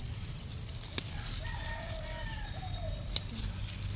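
A rooster crowing once, faintly, beginning about one and a half seconds in and lasting about a second and a half, its pitch arching and falling. Two sharp clicks come before and after it.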